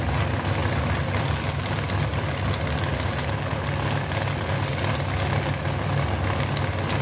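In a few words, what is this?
drag car engine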